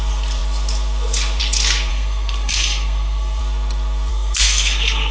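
Ice hockey play in a near-empty rink: skate blades scraping and swishing on the ice, with a sharp crack about four seconds in, over a steady low hum.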